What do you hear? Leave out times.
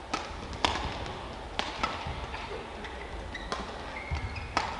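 Badminton rally.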